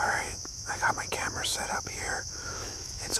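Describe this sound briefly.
A man whispering in short phrases over a steady, high-pitched drone of insects.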